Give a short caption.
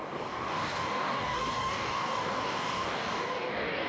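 B-52 Stratofortress jet engines, TF33 turbofans, starting up: a steady loud rush with a turbine whine that rises in pitch early on and grows louder.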